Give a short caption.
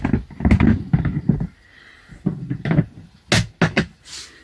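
Handling knocks and clicks at a clear plastic snake tank as its branch is set back and the tank shut.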